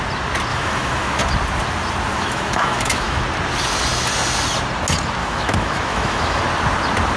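About five sharp metallic knocks and clicks, spread out, the loudest about two and a half seconds in and again past the middle. They come from a hand tool working standing-seam metal roof panels, over a steady outdoor hiss.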